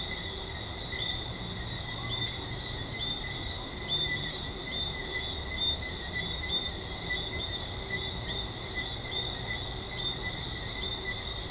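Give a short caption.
Night chorus of Jamaican treefrogs.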